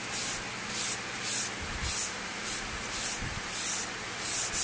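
Tissue paper rubbed back and forth over oil pastel on paper to blend the colours: a rhythmic rubbing swish, about two strokes a second.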